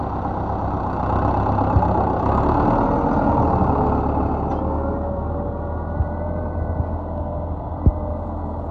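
John Deere 720 tractor's diesel engine running steadily under load as it pulls a tine cultivator, loudest in the first few seconds. A few sharp knocks come around six to eight seconds in.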